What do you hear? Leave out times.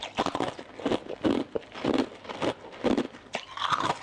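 Freezer frost being bitten and chewed close to the microphone: a steady stream of crisp, rapid crunches.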